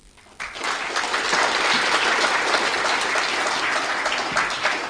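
Audience applauding at the end of a talk, the clapping starting about half a second in and holding steady.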